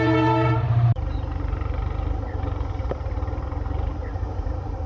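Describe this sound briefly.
EMD WDP-4 diesel locomotive's two-stroke engine working hard as it approaches and passes, a steady low drone growing louder.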